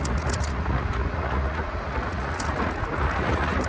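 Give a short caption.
Steady wind rush and low rumble of travel buffeting the microphone.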